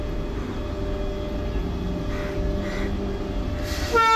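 Indian Railways twin-section electric goods locomotive approaching with a steady low rumble, then about four seconds in its horn sounds, loud and steady.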